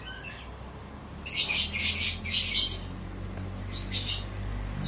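Birds chirping in short repeated bursts of high-pitched calls over a low steady hum.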